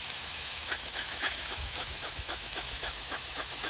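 Sliced onions and bell peppers sizzling in avocado oil on a hot flat-top griddle: a steady hiss, with frequent small crackles from about a second in.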